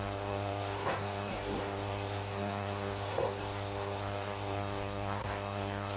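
Steady electrical mains hum with a buzz of many overtones and light hiss, with two faint brief sounds about a second and a half and three and a half seconds in.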